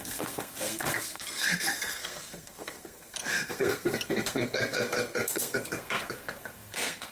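Metal parts being handled on a workbench: a few sharp clinks and knocks, the loudest near the end. Low murmured voices come in partway through.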